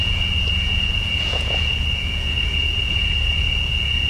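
Crickets trilling steadily in one unbroken high tone, over a low background hum.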